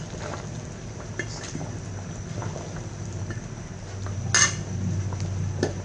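A ladle stirring a thick chicken-and-potato curry in a metal pot: soft scrapes and light clicks, with one loud metal clank against the pot about four and a half seconds in. A low steady hum runs underneath.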